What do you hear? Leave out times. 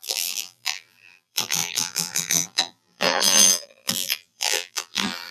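A spoon and kitchen containers clinking and knocking in a run of short, uneven taps while bouillon base is measured into a pot.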